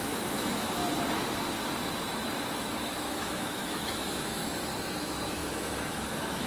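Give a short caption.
Foundry sand-mold handling and conveying line running.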